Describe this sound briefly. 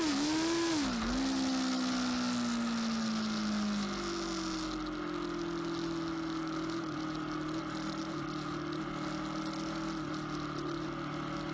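Aprilia RSV4's V4 engine heard from on board under track riding. The engine note drops in a few quick steps early on, falls and holds low through a long corner.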